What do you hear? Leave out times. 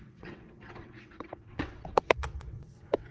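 Water from a kitchen tap running into a cooking pot.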